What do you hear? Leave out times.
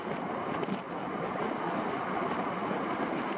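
Steady rushing wind and road noise of an open vehicle riding downhill.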